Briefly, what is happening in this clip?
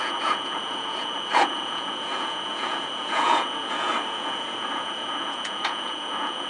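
Bench metal lathe running with a steady high whine while turning a small brass part held in a four-jaw chuck.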